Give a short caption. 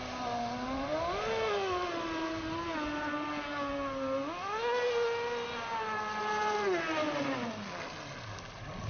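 Radio-controlled speedboat's Castle Creations 2028 780 kV brushless electric motor and 70 mm propeller whining as the boat runs across the water.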